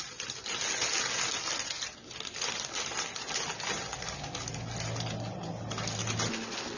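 Plastic courier pouch crinkling and rustling as it is handled and cut open with scissors, with many small crackles. A low hum sounds for about two seconds in the second half.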